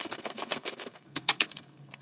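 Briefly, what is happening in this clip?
Hands squeezing and kneading soft slime, making wet squishes thick with crackles as the slime is pressed and pulled.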